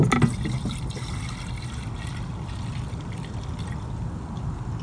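Premixed two-stroke fuel pouring from a can into the fuel tank of a Stihl FS 91R string trimmer, a steady faint trickle. A short sharp knock comes just after the start.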